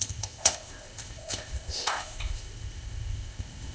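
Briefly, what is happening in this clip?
Scattered clicks and light metallic jangling from combination pliers and a copper starter cable being handled and twisted into a loop.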